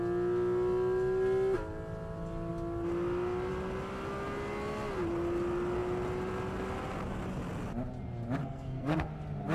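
Porsche 718 Cayman GT4 RS's naturally aspirated flat-six accelerating hard at high revs, its pitch climbing through the gears with quick upshifts about two seconds and five seconds in. Near the end, off the throttle, three sharp rev blips as it shifts down.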